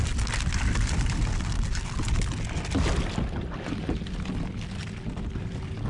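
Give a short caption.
Water splashing and pouring around a kayak as a wire crab pot full of blue crabs is handled on it.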